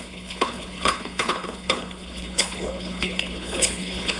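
Irregular sharp clicks and knocks, a few a second, from mutton marrow bones being handled and eaten by hand, over a steady low hum.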